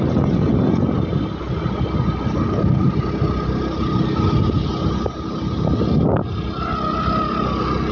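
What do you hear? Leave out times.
Travel noise from a moving road vehicle: engine, tyres and wind rushing over the microphone.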